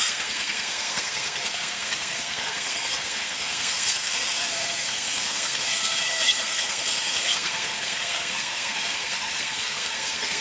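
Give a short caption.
Vertical band saw resawing mahogany slabs.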